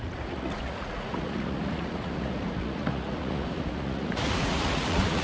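Steady rushing noise, turning hissier about four seconds in.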